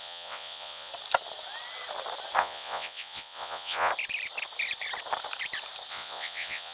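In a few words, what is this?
handling noise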